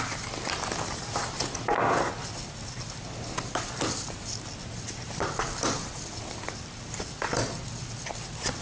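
Tarot cards shuffled by hand, then dealt face down onto a wooden table: soft rustling and scattered light taps and slaps of the cards, with one louder rustle about one and a half seconds in.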